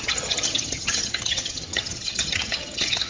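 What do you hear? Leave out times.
A torrija, a slice of bread soaked in milk and coated in beaten egg, frying in hot oil.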